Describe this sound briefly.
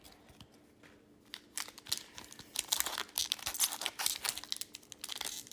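Upper Deck Series 2 hockey card pack wrapper being torn open and crinkled by hand, a long run of irregular crackles and rustles.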